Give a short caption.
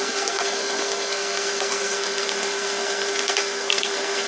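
Small scattered clicks and taps of a screwdriver and tiny screws being worked out of the plastic underside of an HP laptop, coming in short clusters over a faint steady hum.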